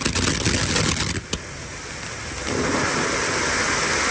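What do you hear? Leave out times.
Ground fountain firework spewing sparks with a loud crackling hiss.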